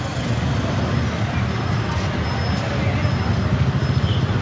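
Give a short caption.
Street noise: many voices talking over a steady low hum of vehicle engines.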